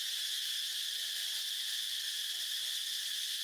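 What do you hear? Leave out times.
Chorus of insects in the bamboo, a steady, high-pitched drone that holds at one level without a break.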